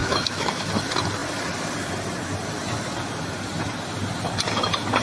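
Automatic bottle brushing machine running with a steady hiss, and clusters of sharp clattering near the start and again about four and a half seconds in.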